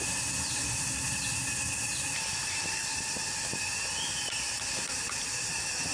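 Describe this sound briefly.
Outdoor wood-fire cooking ambience: a small fire burning under a flat stone with a steady hiss, over a steady drone of insects and a few short bird chirps. Scattered sharp snaps.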